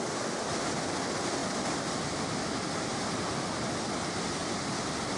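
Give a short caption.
Huka Falls on the Waikato River: a large volume of white water rushing through a narrow rock chute and over the falls in a loud, steady roar. Its level steps slightly up or down at a few points.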